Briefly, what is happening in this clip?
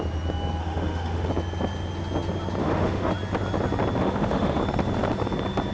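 An EMD SD40-2 diesel locomotive's 16-cylinder two-stroke engine, heard from inside the cab while the locomotive works under power: a low drone.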